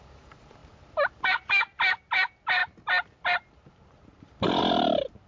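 Wild turkey calls: a run of eight evenly spaced hen yelps, about three a second, then about a second later a short gobble from a tom.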